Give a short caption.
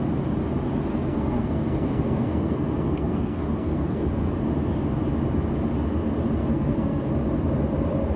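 Berlin U-Bahn F92 train running, heard from inside the car: a continuous rumble of wheels and running gear.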